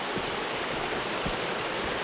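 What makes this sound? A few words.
stream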